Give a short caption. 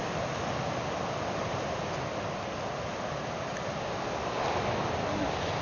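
Ocean surf breaking and washing.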